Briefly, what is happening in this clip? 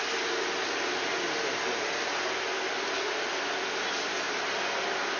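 Steady drone and hiss of a train idling at the platform.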